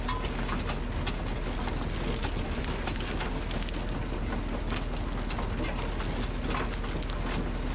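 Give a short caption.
Massey Ferguson 711 potato harvester running in work, a steady dense rattle and clatter of soil, stones and potatoes tumbling over its web and turning picking table, with the Massey Ferguson 35X tractor running underneath.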